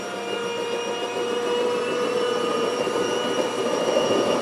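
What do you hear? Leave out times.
Wren 44 K model turboprop engines of a twin-engine model Cessna 425 spooling up after starting.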